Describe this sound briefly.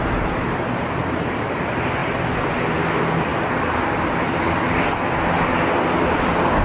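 Jet noise from an Embraer E190's twin turbofan engines as the airliner touches down and rolls out along the runway, growing slightly louder.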